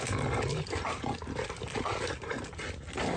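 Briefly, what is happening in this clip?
Dogs tussling over a wooden stick, chewing and tugging at it, with many short cracks and snaps from the wood and low growls.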